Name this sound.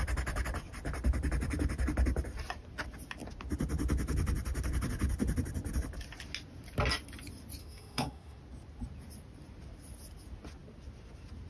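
pencil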